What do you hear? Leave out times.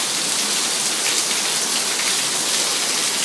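Heavy rain pouring steadily onto a concrete patio, a constant even hiss.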